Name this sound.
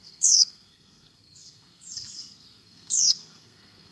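white-eye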